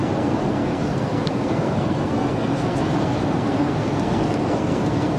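Airliner cabin noise in flight: a steady, even rush of engine and airflow noise.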